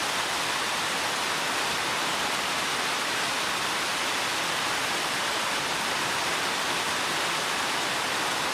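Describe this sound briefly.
Steady rain falling, an even hiss with no separate drops or thunder standing out.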